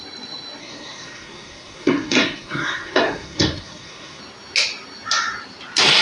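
Steel jar of a Blue Leaf mixer grinder knocked and clicked into place on its base, several times, then the motor runs in one short loud burst, its pitch rising as it spins up, grinding coconut and green chillies into a paste. It cuts off suddenly.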